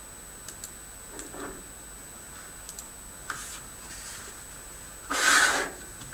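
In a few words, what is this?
hiss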